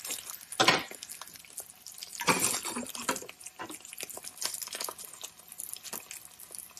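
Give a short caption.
Sticky rice frying in oil in a hot skillet, sizzling with irregular pops and crackles, which shows the pan is hot enough for the rice to brown.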